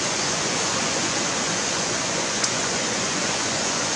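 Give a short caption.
Shallow rocky stream running steadily, an even rushing wash of water.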